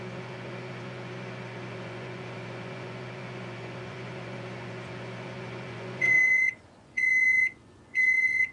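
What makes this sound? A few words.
microwave oven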